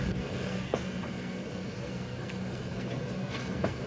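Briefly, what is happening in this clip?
Diesel engine of a Kobelco hydraulic excavator running steadily while it loads a dump truck.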